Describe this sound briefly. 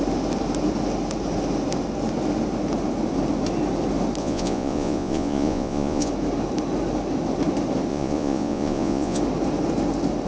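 Steady cabin noise inside a jet airliner in flight: a constant rumble of engines and airflow, with scattered faint ticks.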